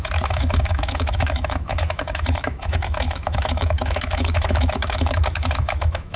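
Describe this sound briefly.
Fast, continuous typing on a Leopold FC660C keyboard with silenced Topre electrostatic capacitive switches.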